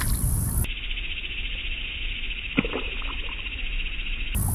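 Steady high buzz of insects in the grass, with a couple of faint clicks.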